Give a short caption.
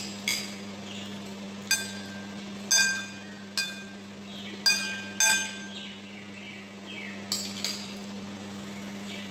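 Metal spoon and fork clinking and scraping against a bowl while eating, in irregular strikes, the loudest ones ringing briefly, over a steady low hum.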